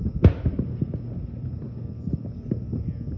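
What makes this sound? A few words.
fireworks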